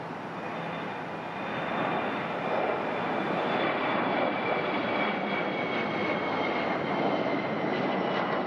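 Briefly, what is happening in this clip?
Twin GE CF34-8E turbofans of an Embraer ERJ-175LR regional jet at takeoff thrust during lift-off and climb-out.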